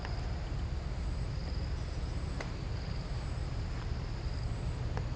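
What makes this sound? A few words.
insects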